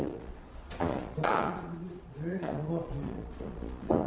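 Cricket ball bowled and played in an indoor net: a sharp knock of bat on ball about a second in, followed closely by a louder thump. Men's voices follow.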